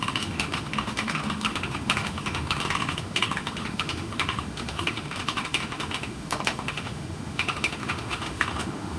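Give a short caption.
Steady typing on a Drevo Gramr mechanical keyboard fitted with lubed Gateron Clear 35g linear switches and thick XDA-profile keycaps, giving a deep, thocky clatter of keystrokes. The typing is dense, with a few short pauses.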